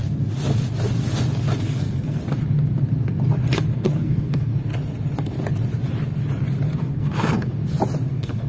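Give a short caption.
Clear plastic wrapping crinkling and rustling as it is handled, the busiest stretch early on, with scrapes and light knocks as a cardboard box and a glass tumbler are handled, over a steady low hum.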